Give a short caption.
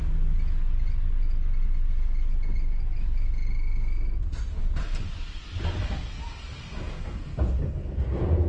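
Double-decker bus heard from the upper deck.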